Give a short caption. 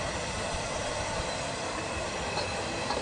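Battered squid deep-frying in a large wok of hot oil, sizzling steadily.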